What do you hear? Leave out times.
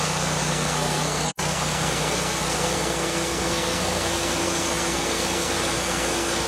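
Portable band sawmill running: a steady, loud engine-and-saw drone.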